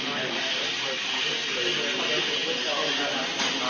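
Indistinct voices talking in the background over a steady hiss, with a single sharp click about three and a half seconds in.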